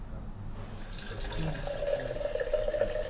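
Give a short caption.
Vodka poured from a small glass bottle into a tall drinking glass.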